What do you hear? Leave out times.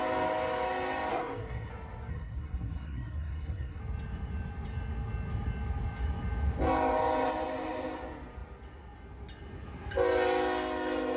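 Diesel locomotive air horn on a BNSF coal train sounding three blasts for a grade crossing.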